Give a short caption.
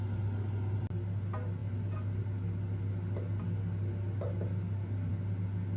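A steady low hum with a few light clinks of a spatula against a stainless-steel mesh colander as cooked chicken is pulled apart.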